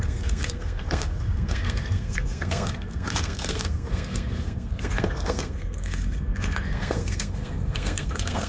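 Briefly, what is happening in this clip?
Clear plastic binder sleeves crinkling and rustling as pages are turned and paper envelopes are slid in and out of the pockets.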